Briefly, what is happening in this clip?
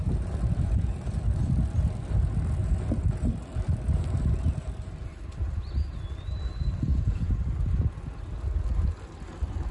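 Riding noise from a gravel bike on a concrete path, heard from a camera mounted on the bike.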